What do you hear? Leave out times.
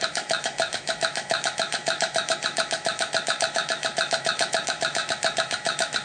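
Homemade electromagnetic beat machine, switched by a reed switch and magnet, tapping a small rod on a metal jar lid over and over: a fast, even, ringing metallic rattle.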